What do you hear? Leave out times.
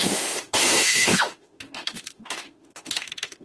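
WD-40 aerosol can spraying penetrating oil onto the steering rack's mounting bolts and nuts to free them.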